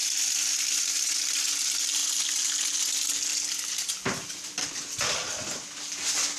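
An egg sizzling and spitting in hot bacon grease in a frying pan, a dense crackling hiss that begins as it hits the fat. The hiss thins about halfway through, and knocks and clatter of things being handled follow.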